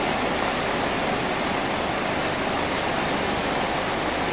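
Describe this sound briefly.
Steady rushing noise of sea surf and wind on the shore, with no engine heard.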